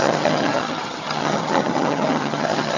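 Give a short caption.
MTT-136 tracked robotic vehicle travelling over a snowy trail: a steady rushing noise from its tracks on the snow, with wind on the microphone.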